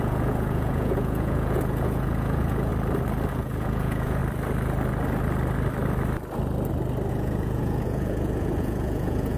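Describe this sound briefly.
ATV engine running at a steady speed while under way, a constant low drone with no change in pitch.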